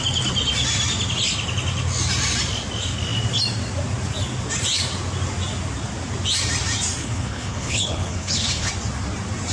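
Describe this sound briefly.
Many small birds chirping and calling.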